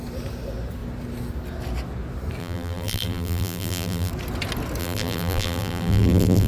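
Rolling ride over pavement: scattered clicks and rattles over a low rumble, with wind buffeting the phone's microphone and swelling near the end.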